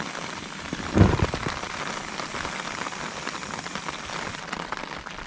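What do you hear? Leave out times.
Heavy rain falling steadily on a tent's fabric, heard from inside the tent. A few short knocks and a brief clatter of a camp cooking pot and mug being handled cut through it.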